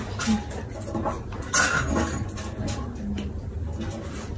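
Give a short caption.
Scattered knocks and rustling as a golden retriever picks up and carries a plastic-wrapped pack of pet pads across a tiled floor, with the dog's claws clicking on the tiles.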